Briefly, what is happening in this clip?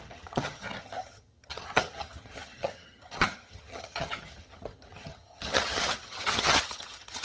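A cardboard shipping box being opened by hand.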